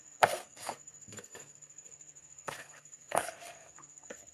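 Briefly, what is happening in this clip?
Hard plastic toy kitchen pieces and play fruit clattering and knocking together as they are rummaged through, picked up and set down on a table, in irregular bursts of clicks with short pauses between.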